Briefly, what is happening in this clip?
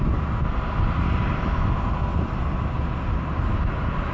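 Boeing 767-300ER jet turbines whining and rumbling steadily, a continuous high whistle over a broad rush, during pushback.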